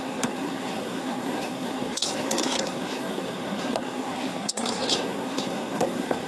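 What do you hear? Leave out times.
Machete chopping the pointed tips off river snail shells on a wooden board: about a dozen sharp cracks at irregular intervals, over steady background noise.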